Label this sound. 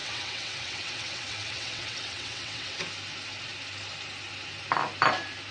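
stirring pan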